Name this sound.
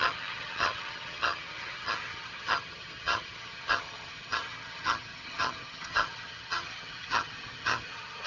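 model locomotive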